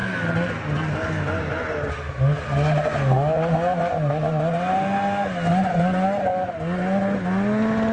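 Arctic Cat 370 snowmobile's two-stroke engine revving up and down as it rides along a snowy trail, the pitch rising and falling again and again.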